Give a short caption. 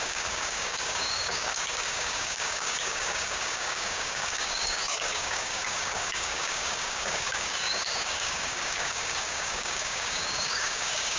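Palmyra kavum batter deep-frying in hot oil in an aluminium wok: a steady sizzle with scattered pops and clicks.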